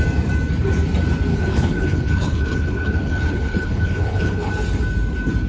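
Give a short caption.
Freight train at a grade crossing.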